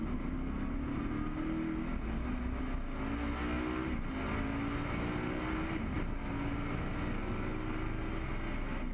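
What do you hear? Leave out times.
Race car engine at racing speed, heard from inside the cockpit, its revs climbing and falling over and over through gear changes, over a steady rush of wind and road noise.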